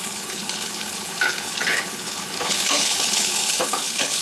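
Sliced red onions sizzling as they fry in hot oil in a pot, the first stage of a biryani base. A spatula stirs them, scraping and knocking against the pot a few times.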